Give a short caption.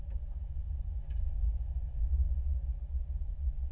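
Off-road 4x4 driving along a rough dirt trail, heard from inside the cabin: a steady low rumble of engine, drivetrain and tyres over the ground.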